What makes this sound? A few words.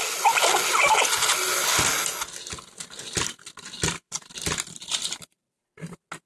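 Furby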